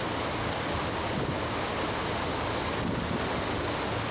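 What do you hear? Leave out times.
Steady rushing of water churned past the hull of a moving lake cruise boat, loud and unbroken, with a faint low hum underneath.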